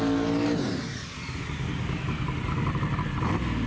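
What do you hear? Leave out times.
Street-racing car engine at full throttle.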